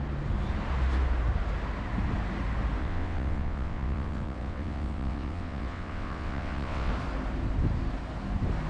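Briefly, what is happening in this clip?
City street traffic: a steady low rumble of car engines and tyres, with cars passing by that swell and fade several times.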